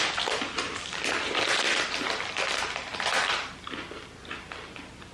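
Crunching of hard baked pretzel snacks (Combos) being bitten and chewed, with crinkling of the plastic snack bag being handled; dense crackling for the first three and a half seconds, then fainter scattered crunches.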